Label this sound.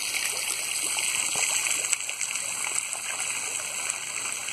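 waterfall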